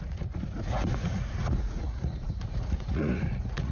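A cardboard box and its packaging being handled and rummaged through, with a few sharp knocks and taps against the cardboard.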